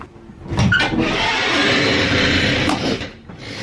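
A steady hiss lasting about two seconds, starting and stopping with a click, then a fainter rushing noise near the end.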